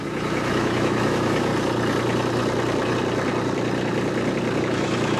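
Kubota B2601 compact tractor's three-cylinder diesel engine running steadily at a low, even speed.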